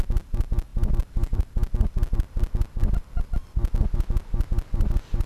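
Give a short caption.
Loud, rough rumbling noise broken into rapid, uneven thumps, typical of wind buffeting a trail camera's microphone.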